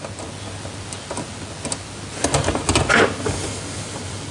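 Small clicks and rustles of a stripped copper wire and plastic switch-board fittings being handled by hand, with a few sharper clicks about two and a half to three seconds in.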